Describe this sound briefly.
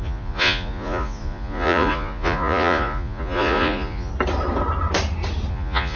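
Gear shafts and shift parts of a 1990 Kawasaki ZZR1100 gearbox, cases split open, being turned by hand.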